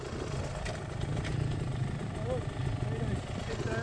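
Dirt bike engines idling with a steady low putter.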